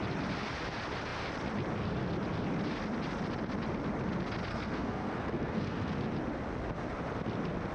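Loud, steady wind noise buffeting the microphone of a motorcycle-mounted GoPro as the bike rides at road speed, with the motorcycle's running mixed in; it cuts off suddenly near the end.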